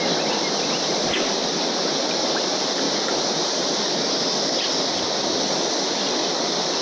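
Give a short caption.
Steady chorus of periodical (17-year) cicadas, a constant high-pitched drone.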